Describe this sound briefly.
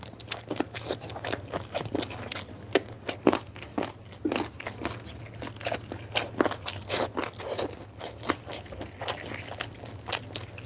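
Close-miked eating: chewing with many sharp wet clicks and smacks while eating chicken curry and rice by hand, with fingers squishing rice through the gravy. A steady low hum runs underneath.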